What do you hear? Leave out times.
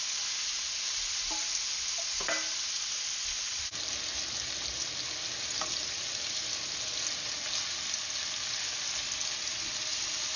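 Jumbo shrimp sizzling as they fry in hot olive oil in a frying pan.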